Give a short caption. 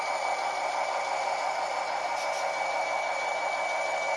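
Model train freight cars rolling along the layout track, a steady whir and rumble of small wheels on rail.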